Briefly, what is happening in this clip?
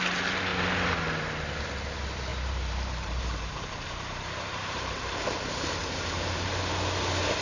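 Lada Niva 4x4 engines running and revving as the vehicles crawl through a deep muddy, iced-over rut.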